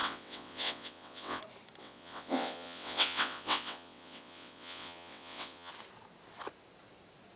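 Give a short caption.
A series of faint clicks and knocks with light rustling as a shoulder-mounted professional video camera is handled and hoisted onto the shoulder.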